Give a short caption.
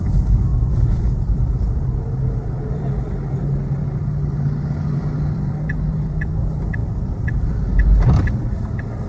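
Road and tyre rumble inside the cabin of a Tesla Model 3 driving slowly in town, steady, with an occasional bump.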